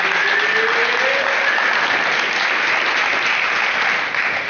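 A group of people clapping: steady applause that dies away near the end.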